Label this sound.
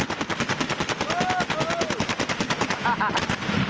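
fireworks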